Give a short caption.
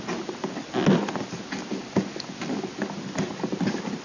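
Fingers and fingernails picking and scratching at a cardboard box's tab and seal, with scattered clicks and taps from handling the box.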